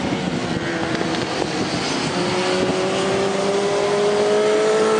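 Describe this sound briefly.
Sport motorcycle engines racing on a circuit, their pitch rising and falling as the riders accelerate, shift and brake through the corners.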